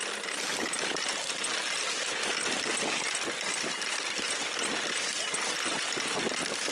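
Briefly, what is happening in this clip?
Choppy water slapping and splashing against the hull of a small inflatable boat, with rapid clicks and rattles from its aluminium tube frame.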